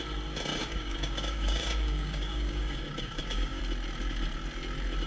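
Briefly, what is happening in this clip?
GasGas EC 250 two-stroke enduro bike's engine running on the move, its pitch rising and falling as the throttle is worked, with wind rumbling on the helmet microphone and stones clattering under the tyres.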